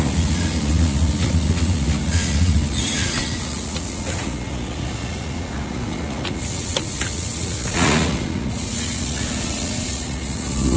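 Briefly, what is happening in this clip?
Automatic double-sided labeling machine and its conveyor running.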